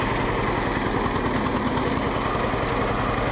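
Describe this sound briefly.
John Deere Model B tractor's two-cylinder engine running with a low, even pulsing beat.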